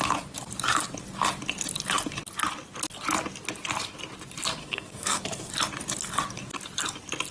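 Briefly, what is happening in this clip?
A person biting and chewing crumbly grey chalk close to the microphone.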